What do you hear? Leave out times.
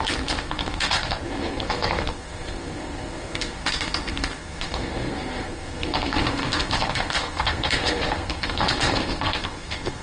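Computer keyboard being typed on in short bursts of keystrokes, with brief pauses between the bursts.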